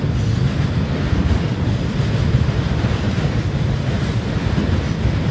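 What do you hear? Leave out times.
Double-stack container freight train rolling steadily across a steel truss railroad bridge, with a continuous, even low rumble from its wheels and cars.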